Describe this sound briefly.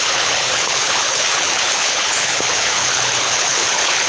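Steady hiss of rain falling on the leaves of the woods, with a few faint clicks.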